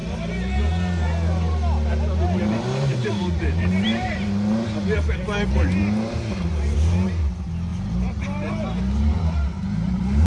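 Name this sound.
car engine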